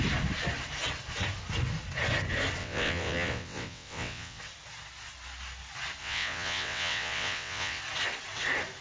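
A plastering float rubbed over fresh cement plaster in repeated back-and-forth strokes, a rasping scrape as the wet surface is floated smooth.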